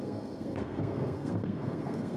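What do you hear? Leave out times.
Aerial firework shells bursting: sharp bangs at irregular intervals.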